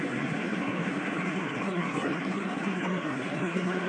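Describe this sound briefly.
Car ferry's diesel engines running steadily at the quay, a loud steady drone with a low hum.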